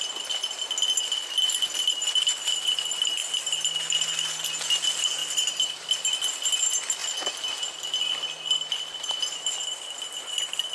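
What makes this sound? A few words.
beagle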